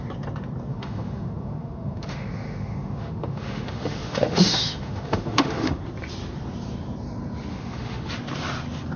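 Steady low hum inside a stationary SUV's cabin, with a few short knocks and rubs about halfway through as hands handle the seat backs and cargo-area trim.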